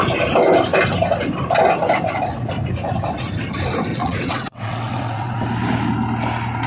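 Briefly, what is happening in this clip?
Diesel engines of farm tractors and a JCB 3DX backhoe loader running, with metal rattling and scraping.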